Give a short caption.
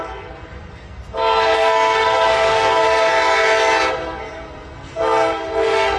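CSX diesel freight locomotive's air horn sounding a series of short and long blasts as the train approaches.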